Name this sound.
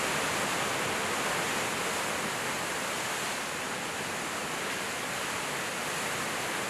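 ocean waves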